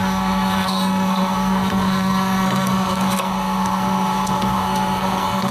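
Xhorse XC-002 Pro manual key cutter's motor running with a steady whine while its milling cutter cuts a double-sided key, with scattered ticks and scrapes of metal as the cutter works along the blade.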